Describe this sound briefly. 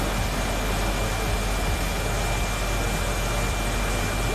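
Steady running noise of a prawn pond's aeration machinery: a constant low hum under an even hiss of churned water, with a thin, unchanging high whine.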